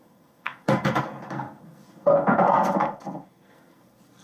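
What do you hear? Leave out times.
Snooker balls being played.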